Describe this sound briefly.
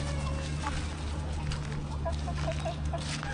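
A free-range chicken flock clucking.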